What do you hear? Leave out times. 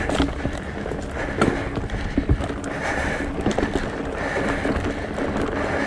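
Mountain bike climbing a rough dirt and stone trail: tyres crunching over gravel and rocks, with frequent irregular knocks and rattles from the bike.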